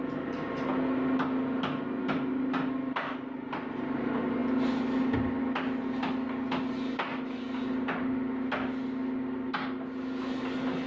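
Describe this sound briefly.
Hammer blows in a workshop.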